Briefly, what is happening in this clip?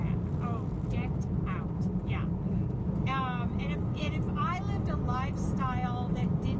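Steady engine and road drone inside a moving semi-truck's cab, with a woman's voice carrying on over it.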